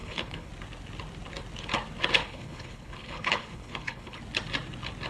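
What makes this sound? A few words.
twisty puzzle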